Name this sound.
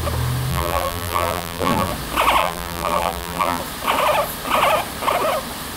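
pet comb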